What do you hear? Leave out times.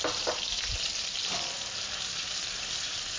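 Whole shrimp frying in garlic oil in a pan.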